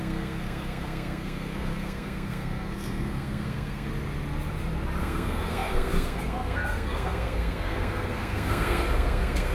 Guangfu Rd., 大漢村 Hualien County - In front of the convenience store
In front of the convenience store, In the street, Traffic Sound, The weather is very hot
Binaural recordings